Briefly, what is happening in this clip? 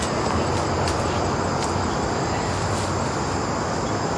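Crickets trilling steadily in prairie grass: a faint, continuous high-pitched chorus, over a low, even rustle of walking and handling.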